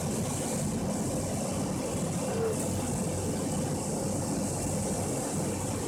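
Cessna Caravan's single Pratt & Whitney PT6A turboprop running steadily in flight, heard from inside the cockpit: a loud, even drone with a thin steady high whine over it.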